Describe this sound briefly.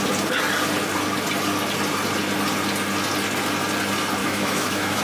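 Steady running and splashing water from a reef aquarium's circulation, with a constant pump hum underneath.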